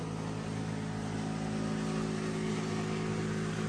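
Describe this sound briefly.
Heavy-duty plastic film crusher running under load as PE/PP film is fed in and wet-crushed: a loud, steady drone with grinding, churning noise.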